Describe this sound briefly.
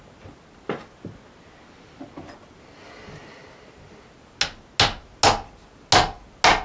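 Hammer driving nails through a wooden stick coat rack into a wall.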